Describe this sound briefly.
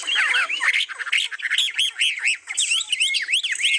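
Several songbirds singing and chirping at once: a dense, continuous chorus of overlapping twitters and whistled phrases.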